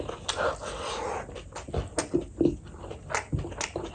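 Close-miked mukbang eating sounds: wet mouth noises of chewing rice and fish curry, broken by sharp lip smacks and clicks every second or so.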